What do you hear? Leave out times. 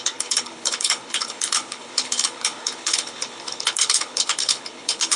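Hand ratchet wrench clicking in quick, irregular runs, with small metallic clinks, as bolts are run in on a car's front control arm mount.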